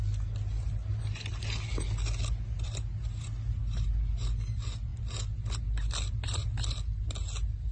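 A twig and a fingertip scraping and brushing through coarse, gritty sand: an irregular run of short scratches starting about a second in, over a steady low hum.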